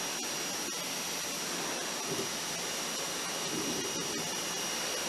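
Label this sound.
pressure washer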